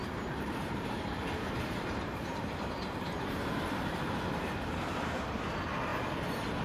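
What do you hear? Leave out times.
Broad-gauge grain hopper wagons of a freight train rolling past: a steady rumble and clatter of steel wheels on the rails.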